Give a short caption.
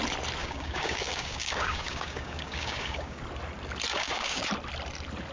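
Small striped bass thrashing and splashing at the surface as it is landed in shallow surf: several short bursts of splashing.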